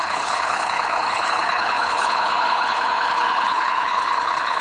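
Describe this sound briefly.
Radio-controlled Peterbilt logging truck model driving: a steady mechanical running sound with a whine whose pitch wavers up and down with speed.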